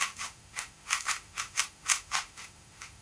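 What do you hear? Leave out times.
Speedcube being turned by hand in a timed solve: rapid runs of light plastic clicks and clacks as its layers snap round.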